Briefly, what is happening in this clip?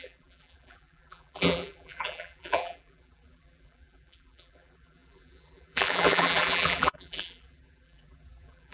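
Scattered short rubbing and brushing noises as a Cane Corso is groomed by hand.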